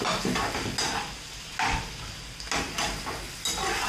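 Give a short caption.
A spatula scraping and clacking against a non-stick pan as saucy fried chicken with onions and capsicum is stirred and tossed over a light sizzle.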